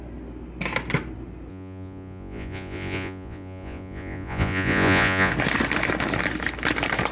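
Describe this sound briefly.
A couple of sharp knocks.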